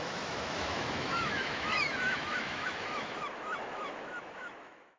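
Surf breaking against rocks, a steady loud wash, with many short bird calls over it, fading out near the end.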